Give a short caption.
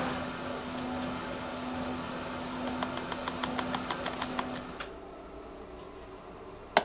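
Commercial planetary mixer whisking egg whites.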